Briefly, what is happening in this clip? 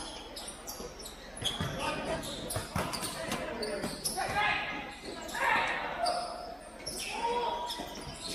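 Futsal ball being kicked and bouncing on an indoor court, several short knocks at irregular intervals, with players shouting to each other, echoing in a large hall.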